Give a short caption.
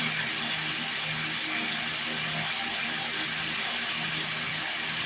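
Steady hiss of aquarium equipment, with a low hum that comes and goes.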